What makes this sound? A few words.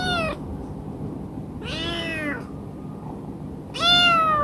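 cat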